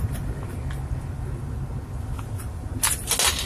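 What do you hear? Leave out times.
A few faint clicks.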